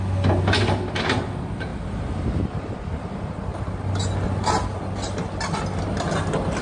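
Komatsu PC200-8 hydraulic excavator's six-cylinder diesel engine running with a steady low drone, with scattered short clanks and knocks over it.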